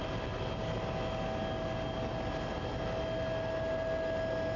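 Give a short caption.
Helicopter cabin noise in level flight: a steady drone of turbine and rotor with a constant whine over it, heard from inside the cabin.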